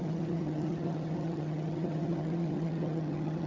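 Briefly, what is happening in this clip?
Outboard motor pushing a small boat along at a steady cruising speed, one even, unchanging hum.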